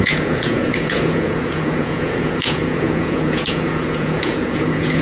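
Hands handling small objects, making a few faint, scattered clicks and taps, with one sharper click about two seconds in.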